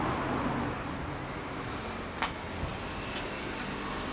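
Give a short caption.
A motor vehicle running, a steady rumble with a few sharp clicks.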